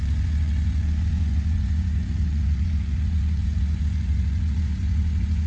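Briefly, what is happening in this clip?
Peterbilt dump truck's diesel engine idling steadily.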